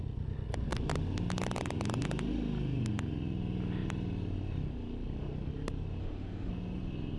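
2009 Harley-Davidson Sportster 1200 Low's air-cooled V-twin pulling away from a stop, its pitch climbing as it accelerates and dropping back at each upshift. A quick run of sharp clicks comes one to two seconds in, with single clicks later.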